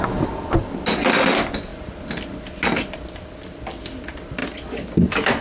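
Metal clicks and clinks of tools and screws being handled while a curtain-rod bracket is screwed to the wall, with one short, louder rattling scrape about a second in.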